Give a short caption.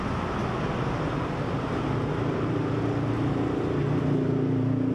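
Steady, loud road-traffic noise.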